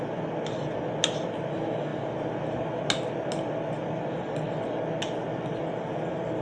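A hand squishing and kneading a thick shredded-chicken dip mixture in a bowl, with a few short, sharp wet clicks, over a steady low background hum.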